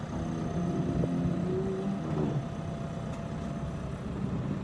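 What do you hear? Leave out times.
JCB 3DX backhoe loader's diesel engine running while its loader and backhoe hydraulics are worked.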